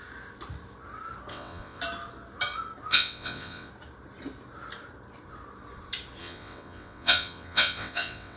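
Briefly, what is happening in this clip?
Cutlery clinking and scraping against plates and bowls during a meal, in scattered, irregular clinks.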